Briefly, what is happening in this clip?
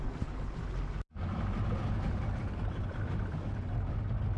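Mercury 90 outboard motor running at a steady cruising speed, with water rushing past the hull and wind on the microphone.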